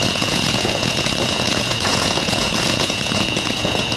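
Ground fountain firework spewing sparks: a steady hiss full of dense crackling.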